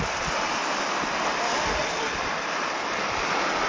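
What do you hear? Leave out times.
Layers pellets pouring from a paper feed sack into a feeder, a steady dense rattle of pellets.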